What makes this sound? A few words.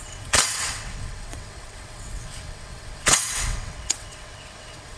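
suppressed gunshot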